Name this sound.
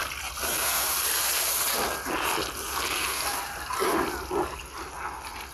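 water splashing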